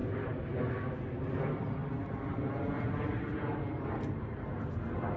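Steady low rumble of an aircraft overhead.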